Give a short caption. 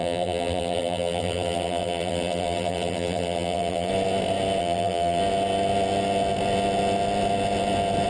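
1971 Tunturi Maxi moped's small two-stroke engine running under way.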